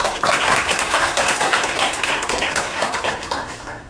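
Audience applauding, many hands clapping at once. It swells within the first half second, then tapers off gradually and stops near the end.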